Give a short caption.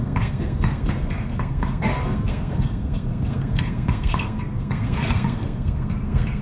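Pestle pounding chili and coriander root in a mortar for a Thai salad dressing: irregular knocks and clinks, over a steady low kitchen hum.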